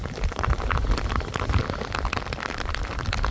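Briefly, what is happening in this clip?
Heavy hail pelting down in a dense, irregular patter of ticks.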